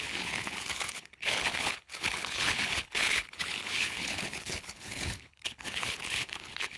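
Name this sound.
tissue paper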